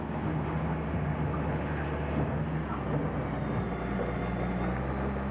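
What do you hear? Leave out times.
A heavy engine running steadily at a low pitch.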